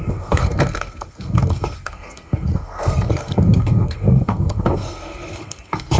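Wooden spoon stirring thick mungunzá, hominy corn cooked in milk, in a metal pot: soft, low stirring strokes in a steady rhythm, about two a second, with a few light clicks of the spoon against the pot.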